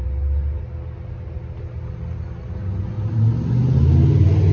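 A Dodge Challenger driving over the railroad crossing toward the listener, its engine rumble getting louder and rising in pitch as it accelerates in the last two seconds.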